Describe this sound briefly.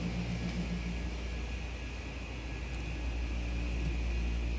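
Steady low rumble with a low hum that swells and fades slightly, with no distinct knocks or events.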